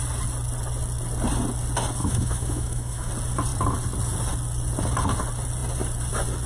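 Fabric ribbon rustling and crinkling in short, scattered bursts as it is folded into loops on a wooden bow maker, over a steady electrical hum.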